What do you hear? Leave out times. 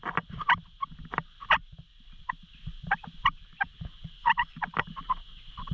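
Steady high-pitched insect drone from the tropical garden.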